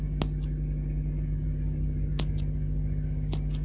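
Steady low background hum with a few faint, short clicks spaced a second or more apart, some in quick pairs.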